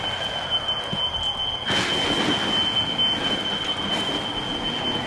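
Hand-held fire extinguisher discharging in a long, steady hiss that starts about one and a half seconds in, over a steady high-pitched tone.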